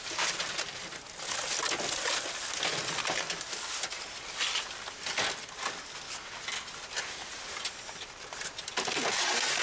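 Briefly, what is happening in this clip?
Irregular rustling and crinkling of hay bedding, with scratchy handling noises.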